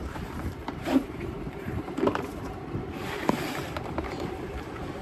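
A hard plastic tool case being pulled from its cardboard box and handled: a few knocks and clicks roughly a second apart, with a brief rustle, over a steady low rumble.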